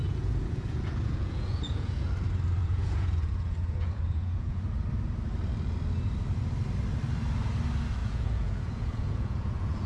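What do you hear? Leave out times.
Steady street traffic noise, with motorbike and car engines running along the road, and people's voices faint in the background.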